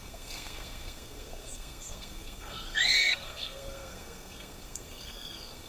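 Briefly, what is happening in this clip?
Birds calling: scattered short chirps and repeated arching call notes at several pitches.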